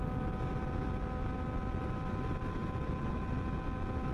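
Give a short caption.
Sport motorcycle engine pulling at highway speed, its pitch climbing slowly.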